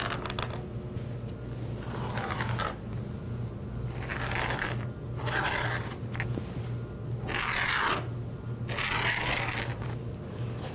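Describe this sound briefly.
Pencil drawing straight lines along a steel rule on plywood: a series of about seven short scratchy strokes.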